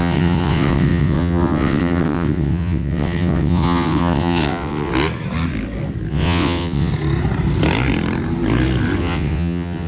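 Dirt bike engine revving, its pitch rising and falling again and again.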